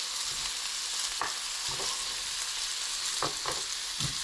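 Seasoned oxtail pieces frying in oil, a steady sizzle. Four short knocks stand out over it, the first about one and a half seconds in and three more near the end.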